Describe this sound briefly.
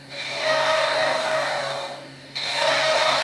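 Laguna 1524 wood lathe humming steadily while a carbide Easy Wood cutter cuts a thin spinning maple finial.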